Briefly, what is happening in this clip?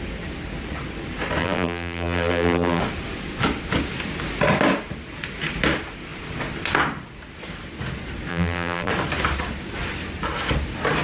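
A cardboard mailer box being unboxed on a table: sharp knocks as it is set down and handled, scissors cutting the packing tape, and the cardboard flaps scraping and rustling as they are pulled open.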